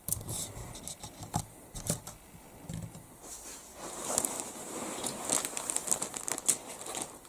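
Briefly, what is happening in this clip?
A clear plastic bag holding model-kit sprues crinkles as it is handled.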